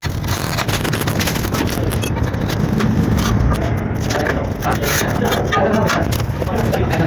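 Light scrapes and scattered clicks of glazed ceramic wall tiles being scored and slid against each other on cardboard, with a few sharper clicks in the second half.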